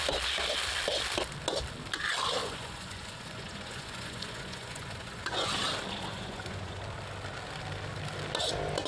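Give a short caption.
Thick sauce sizzling in a hot metal wok as a metal spatula scrapes and stirs it with rapid clicks.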